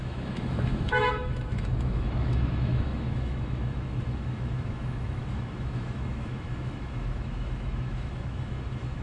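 A short, sharp vehicle horn toot about a second in, over a steady low hum of idling traffic.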